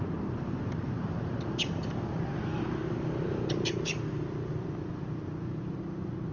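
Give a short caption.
Road traffic.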